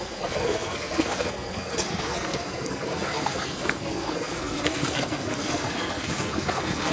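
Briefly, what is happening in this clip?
Shallow rocky stream running and splashing, with feet wading through the water and scattered sharp splashes and knocks.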